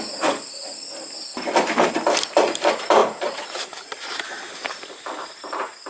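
Insects chirring steadily in a high band, with a busy run of light clicks and rustles through the middle and one sharper click about three seconds in.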